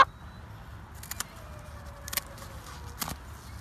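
Handling noise as a hen's spread wing is worked on for clipping. There are two loud sharp clicks right at the start, then a few scattered faint clicks over a low steady background.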